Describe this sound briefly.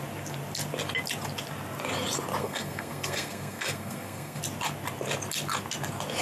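Close-up chewing and biting of raw, crunchy vegetables such as cucumber, mixed with rice, heard as many irregular crunches and wet mouth sounds. A steady low hum runs underneath.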